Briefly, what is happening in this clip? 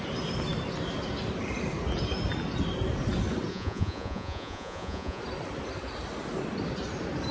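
Outdoor city ambience.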